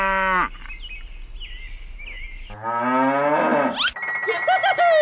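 Cow mooing, twice: a long moo that ends under a second in, and another about three seconds in that falls in pitch at its end. Short squeaky sounds follow near the end.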